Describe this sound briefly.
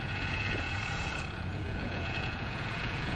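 Street traffic noise with a steady low rumble of vehicle engines. Higher tones rise above it a few times.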